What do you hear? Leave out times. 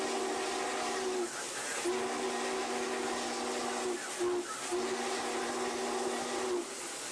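The steam whistle of Norfolk & Western Class J 611, a chord of several tones, blown in two sequences of long, long, short, long blasts: the grade-crossing signal. A steady steam hiss sounds under it.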